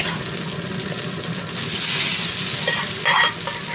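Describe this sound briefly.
Egg and rice frying in a metal wok on a gas burner.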